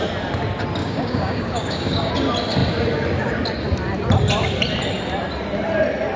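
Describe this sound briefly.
A basketball being dribbled and bounced on a hardwood gym floor, with short high sneaker squeaks scattered through, over a steady murmur of voices in a large echoing gym.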